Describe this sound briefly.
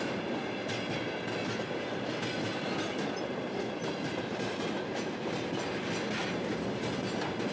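Train rolling on rails, its wheels clattering over the rail joints, slowly fading away.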